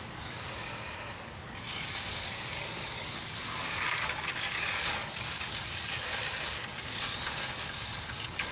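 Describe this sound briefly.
Dry pine needles rustling and crackling as hands work a tinder bundle and scrape fire-plow char and a coal from a cedar slat into it, with scattered sharp snaps.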